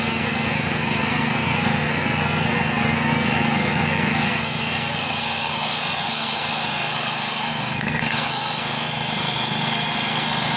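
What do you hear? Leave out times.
Gold dredge's engine and air compressor running steadily, with compressed air hissing from a hookah regulator being purged into a plastic bag.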